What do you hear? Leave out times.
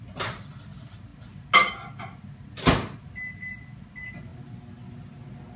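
Two cats sparring.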